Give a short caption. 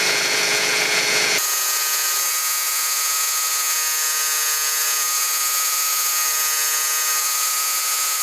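Inexpensive jigsaw mounted upside down under a homemade saw table, running steadily as its blade cuts a small piece of wood.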